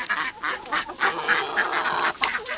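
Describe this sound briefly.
A flock of chickens and ducks calling together, a dense run of quacks and clucks.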